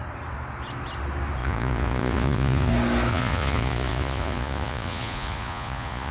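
A motor vehicle passing by: a low engine hum and road rumble that swells to its loudest about two and a half seconds in and then fades back to a steady background rumble.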